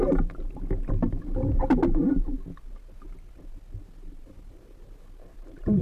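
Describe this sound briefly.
Muffled underwater rumbling with many dull knocks and clicks, as heard by a camera held underwater by a diving spearfisher.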